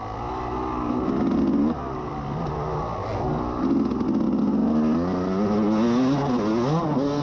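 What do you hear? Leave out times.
Dirt bike engine revving under hard riding, its pitch rising and falling constantly with throttle and gear changes.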